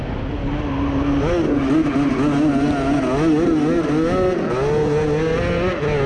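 Grass kart engine racing under hard throttle. Its pitch drops sharply at the start as the driver lifts off for a corner, then climbs and wavers as it accelerates out, dips again about four and a half seconds in and picks up near the end.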